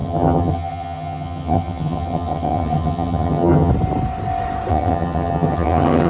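A Japanese level-crossing warning bell rings as a steady tone, with two brief louder swells of passing traffic. Near the end, the rumble of an Enoden train rolling over the crossing rises and becomes the loudest sound.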